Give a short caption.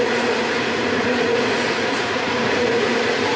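Loaded coal hopper wagons rolling past on the rails: a steady rolling noise of wheels on track, with a faint wavering tone running through it.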